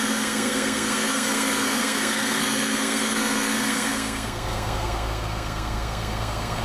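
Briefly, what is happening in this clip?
Cessna 172's piston engine and propeller droning steadily in flight.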